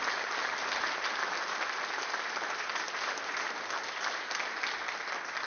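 Audience applauding in a large hall, a dense steady clapping that eases off near the end.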